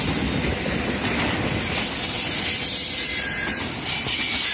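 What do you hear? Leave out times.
Norfolk Southern freight train's autorack cars passing close at speed: a steady rumble and clatter of steel wheels on the rail.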